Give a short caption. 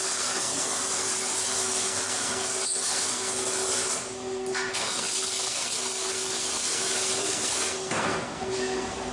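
Welding-cell machinery humming steadily.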